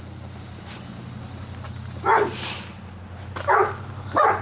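A dog barking: three short barks in the second half, over a steady low hum.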